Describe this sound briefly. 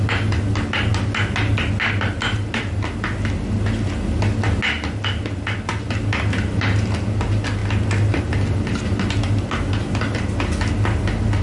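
A spoon beating curd in a bowl.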